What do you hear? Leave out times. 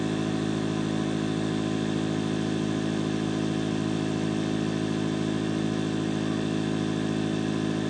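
Steady low mechanical hum with several fixed tones, unchanging throughout.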